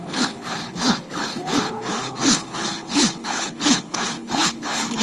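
Wooden-frame bow saw cutting down lengthwise into the end of an upright log, with even back-and-forth rasping strokes about three a second: the slot cuts for a Swedish torch.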